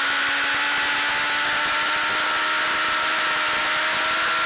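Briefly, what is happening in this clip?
Motorcycle engine running at speed under heavy wind rush.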